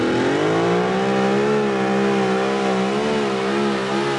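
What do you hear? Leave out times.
Two-wheel-drive pulling truck's engine running flat out during a pull.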